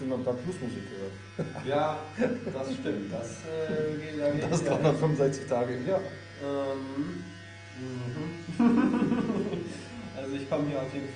at the hairdressers, cologne
talking about radio aporee at the hairdressers.
recorded nov 11th, 2008.